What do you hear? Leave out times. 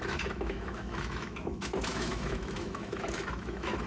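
Raw green peanuts in their shells clattering into the inner pot of an electric pressure cooker as they are pushed off a metal baking tray by hand: a continuous, uneven patter of small clicks and knocks.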